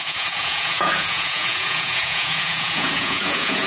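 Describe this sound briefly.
Chicken masala sizzling and frying in a metal pot while chunks of potato and peas are stirred in with a metal spoon. The spoon scrapes and clinks against the pot now and then over a steady sizzle.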